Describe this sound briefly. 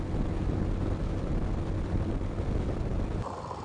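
Royal Enfield Himalayan single-cylinder motorcycle riding at highway speed: steady engine rumble mixed with wind and road noise.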